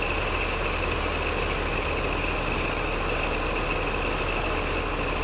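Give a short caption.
Diesel locomotive engine idling steadily with a constant high whine.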